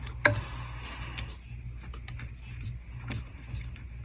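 Small clicks and light metallic ticks of a screwdriver and fingers working the screws of a Stihl 009 chainsaw's carburetor, with one sharper click about half a second in. A low steady hum sits underneath.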